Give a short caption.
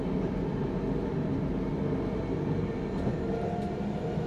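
Tokyo Metro 9000 series train running, heard from inside the car.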